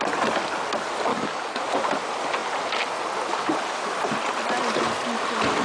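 River water lapping and splashing against the wooden hull of a traditional plank raft under way, a steady rush of flowing water broken by many irregular small slaps and knocks.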